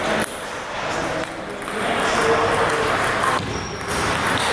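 Table tennis ball clicking off paddles and the table: a handful of sharp, separate ticks spread over a few seconds, with background chatter.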